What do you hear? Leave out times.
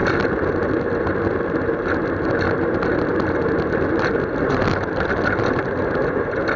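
Steady rumble of wind and road vibration picked up by a camera mounted on a moving bicycle's handlebars, with frequent small knocks and rattles from bumps in the road surface.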